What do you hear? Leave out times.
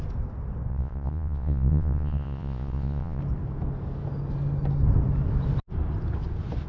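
Wind rumbling and buffeting a head-mounted action camera's microphone in gusts, with scattered knocks from handling in a kayak.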